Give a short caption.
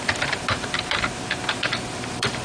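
Typing on a computer keyboard: a command keyed in short runs of clicks with a few separate key presses.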